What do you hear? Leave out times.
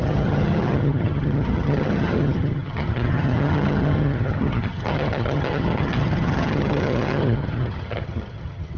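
Polaris RZR side-by-side engine revving hard in repeated surges, its pitch climbing and dropping again and again as the driver works the throttle up a steep dirt hill climb.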